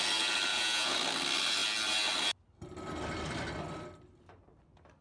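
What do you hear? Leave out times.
Rusty steel VW Beetle floor pan section scraping and grinding across concrete as it is dragged, in several separate pulls.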